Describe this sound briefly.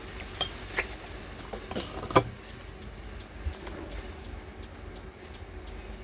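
Plastic chopsticks clicking against a ceramic plate as the last food is picked up.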